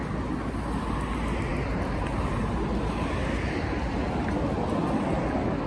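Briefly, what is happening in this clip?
Road traffic on a multi-lane city street.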